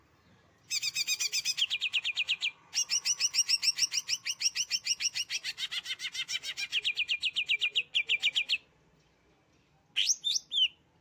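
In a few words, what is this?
songbird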